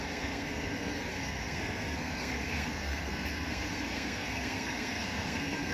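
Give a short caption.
Container freight train hauled by an electric locomotive passing close by, the wagons rolling past on the rails in a steady, loud run of wheel-on-rail noise.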